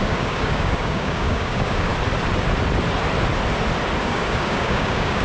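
River water rushing steadily over a low weir that is fully overflowed by high water, with wind rumbling on the microphone.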